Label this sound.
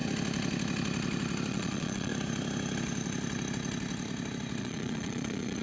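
chainsaw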